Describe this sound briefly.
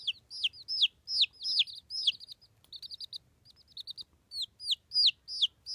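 Day-old black Australorp chicks peeping continuously.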